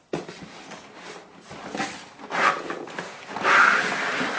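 Cardboard box and cardboard packing inserts rubbing and scraping as a printer is worked out of its shipping box. The scraping gets louder near the end.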